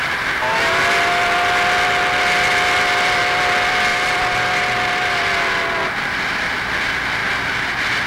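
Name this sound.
steam whistle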